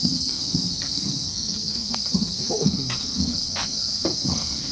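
Steady, high-pitched chorus of insects, unbroken throughout, with some low, irregular scuffs and a few small clicks beneath it.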